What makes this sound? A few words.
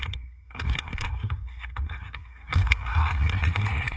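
motorcycle engine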